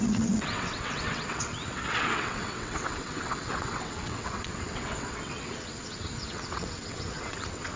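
Steady high-pitched drone of an insect chorus, with scattered faint clicks and short chirps over it. A low steady hum cuts off about half a second in.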